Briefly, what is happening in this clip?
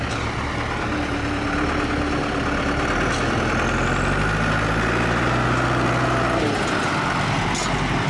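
Zetor tractor's diesel engine labouring through a muddy ditch.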